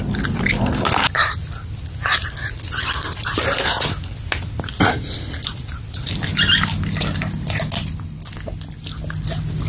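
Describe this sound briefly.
Siberian husky crunching and chewing dry kibble.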